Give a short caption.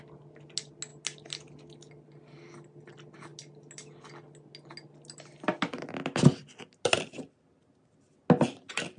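Close-up eating sounds: chewing and crunching, with a wooden spoon and wooden chopsticks clicking and scraping against a ceramic bowl, over a steady low hum.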